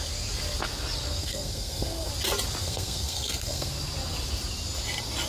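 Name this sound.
clicks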